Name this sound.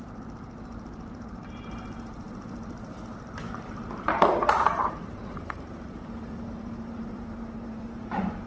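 electric motor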